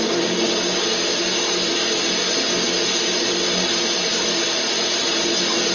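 Steady running water from a paludarium's water system, with a low, even hum underneath.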